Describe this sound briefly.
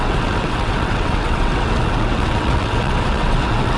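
Steady road and engine noise from a car being driven, with a low rumble and no sudden events.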